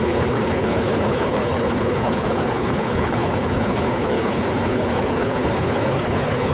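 A steady, loud roar of noise that stays even throughout, with no distinct knocks, tones or breaks.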